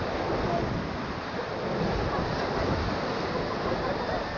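Whitewater rapid rushing and churning around a raft, a steady noise, with wind rumbling on the microphone.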